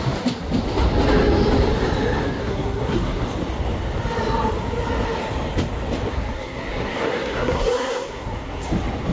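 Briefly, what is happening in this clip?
Mumbai suburban electric local train running, heard from inside a carriage: a loud, steady rumble and rattle of wheels on the track.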